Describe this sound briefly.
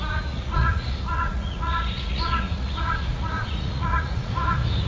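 Birds calling in the open air.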